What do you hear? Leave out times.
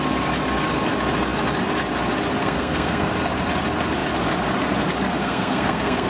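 Truck-mounted road-surfacing machine running steadily as it lays asphalt: a continuous engine rumble with a steady whine from its machinery on top.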